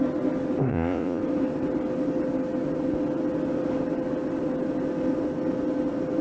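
Steady electrical hum with a faint hiss from the powered-up CB amplifier bench setup. About half a second in, a short sound sweeps quickly downward in pitch.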